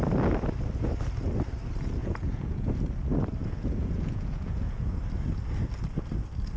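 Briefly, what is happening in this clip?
Wind buffeting the microphone on a fast downhill mountain-bike descent, under a constant clatter of knocks and rattles from the Norco Aurum downhill bike and its tyres over rocks and roots.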